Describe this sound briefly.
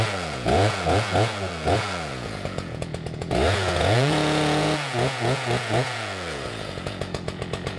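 Husqvarna 181 SE two-stroke chainsaw idling.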